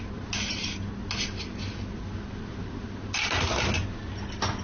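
Kitchen utensils being handled: scattered light clicks and taps of a steel knife and a steel plate on a granite countertop as cut dough strips are lifted off. The loudest is a quick clatter of several clicks about three seconds in.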